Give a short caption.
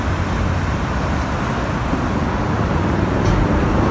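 City road traffic.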